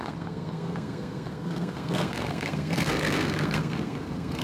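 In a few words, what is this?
motorcycle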